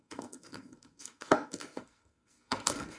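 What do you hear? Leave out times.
Dual-tip markers handled and drawn on paper.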